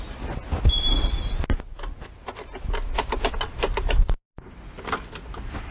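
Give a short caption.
Irregular metallic clanks, clicks and knocks of tools and a trolley jack being handled and positioned under a car during a clutch job.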